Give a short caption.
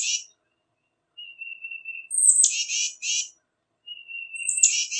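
Tufted titmouse calling. It starts with high thin notes mixed with harsh, buzzy calls.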